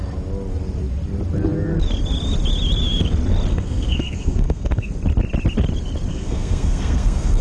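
Wind buffeting the microphone of a camera on a jet boat running fast through river rapids, over the rush of water and the boat's engine. A wavering high-pitched tone comes in about two seconds in and lasts a few seconds, and several short sharp hits fall near the middle.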